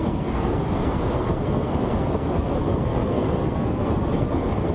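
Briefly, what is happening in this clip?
Steady rumble of a Kawasaki Ninja 300's parallel-twin engine and wind noise while the motorcycle cruises through a road tunnel, the sound echoing off the tunnel walls.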